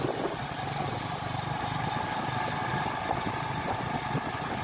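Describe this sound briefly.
Honda XRM 110 underbone motorcycle's single-cylinder four-stroke engine, bored up to 125 cc, running steadily at cruising speed, heard from the rider's seat with road noise.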